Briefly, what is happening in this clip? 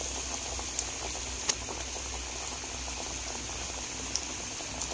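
Flour-coated chicken pieces deep-frying in hot oil in a kadai.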